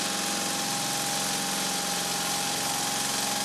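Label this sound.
feed crusher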